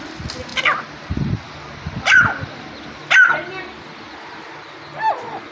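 Irani teetar (partridge) calling among hens and chicks: four short, sharp calls about a second apart, the middle two the loudest, with a low thud about a second in.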